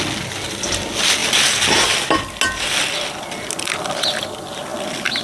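Egg tapped twice against the rim of a glass measuring jug: two sharp knocks about a third of a second apart, each with a brief ring, followed by a few softer clicks as the shell is pulled apart.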